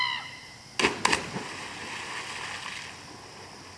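A brief high-pitched shout, then two splashes close together about a second in as two children hit the lake water, with spray pattering down for a couple of seconds after.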